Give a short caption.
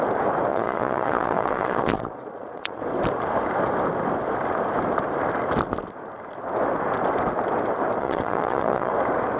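Rolling noise of a bicycle on a cracked asphalt path, heard from a camera mounted on the bike: a steady rough hiss with sharp knocks here and there as the tyres hit cracks and bumps.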